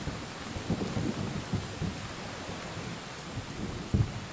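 Thunderstorm ambience: steady rain with low thunder rumbling underneath, and a louder rumble of thunder about four seconds in.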